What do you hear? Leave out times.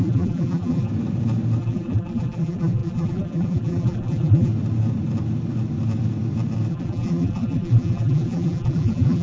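Airliner cabin noise.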